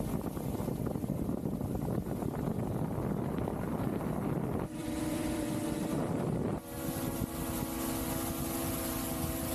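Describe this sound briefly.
Quadcopter drone's electric motors and propellers whining steadily at close range, over a broad rushing noise of prop wash. The whine changes pitch a few times as the motors change speed.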